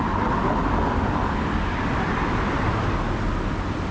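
Steady road traffic noise of passing cars on a city street, swelling slightly over the first couple of seconds.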